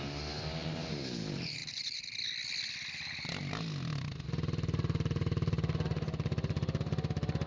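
Sport quad bike's engine revving up and down through a wheelie, with a higher whine for a couple of seconds. From about halfway through, the engine idles close by with a steady rapid putter.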